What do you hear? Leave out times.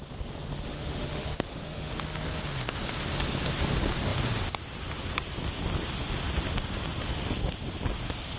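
Wind rushing over the helmet-camera microphone while riding a Honda CB650 motorcycle on a wet road, with the inline-four engine's low hum underneath and a few sharp clicks.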